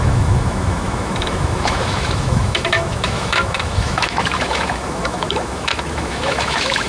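A series of irregular sharp clicks and light taps, starting about one and a half seconds in, over a low steady rumble.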